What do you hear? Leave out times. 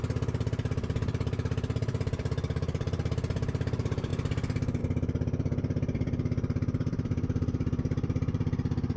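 Motor of an outrigger boat (bangka) running steadily under way, a rapid even pulse with a strong low hum.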